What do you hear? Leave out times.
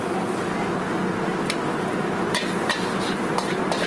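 Food sizzling in a hot steel wok, with a metal ladle scraping and knocking against the pan as it is stirred.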